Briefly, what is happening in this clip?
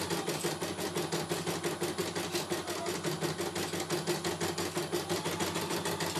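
CNY E900 computerized embroidery machine stitching a design: a rapid, steady chatter of needle strokes.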